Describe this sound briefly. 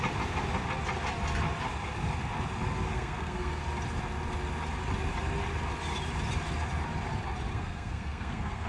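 Heavy diesel earthmoving machinery at work, its engine running steadily.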